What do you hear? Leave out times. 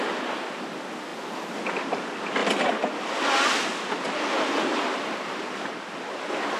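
Water rushing and splashing along a sailboat's hull as it moves through choppy waves, with wind blowing on the microphone.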